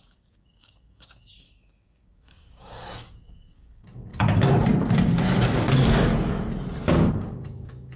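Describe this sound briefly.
Light taps and paper rustles as soft dough rolls are set down on a parchment-lined metal baking tray.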